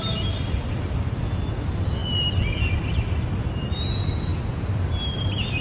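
Small birds chirping and whistling in short, high phrases, several times, over a steady low background rumble of outdoor ambience.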